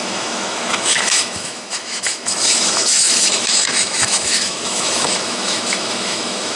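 Paper pages of a book being leafed through and handled: crisp page flicks and short rustles, loudest between about a half and three and a half seconds in, over a steady hiss.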